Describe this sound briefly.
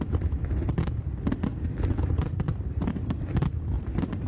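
Fireworks display: many sharp bangs and cracks from bursting aerial shells, coming close together and irregularly, over a continuous low rumble.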